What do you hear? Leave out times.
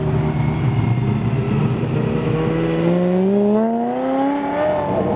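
Ferrari F355 Spider's V8 engine pulling away up a hill. The note holds steady.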